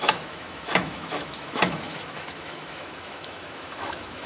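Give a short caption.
A few scattered light clicks and knocks, irregularly spaced, over a faint steady background hiss.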